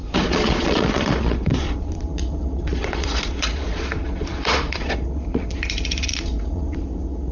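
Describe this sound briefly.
Making coffee.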